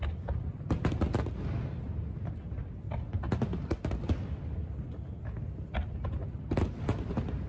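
Aerial firework shells bursting in quick, irregular succession: sharp bangs over a steady low rumble. A dense cluster of bangs comes about a second in, and another loud one near the end.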